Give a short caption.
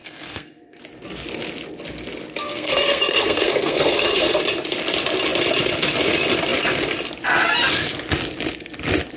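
Scattered clicks and knocks as a plastic yogurt tub and other kitchen things are handled.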